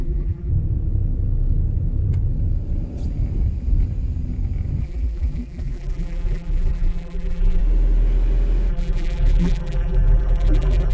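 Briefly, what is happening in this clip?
Car driving, heard from inside the cabin: a steady low engine and road rumble.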